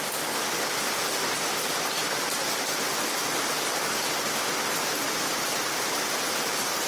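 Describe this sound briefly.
Steady rain falling on wet pavement: an even hiss with faint scattered ticks of drops.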